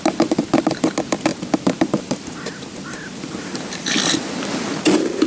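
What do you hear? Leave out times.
Handling noises of ice-fishing gear: a cone-shaped bait feeder dipped into a bucket of groundbait and filled.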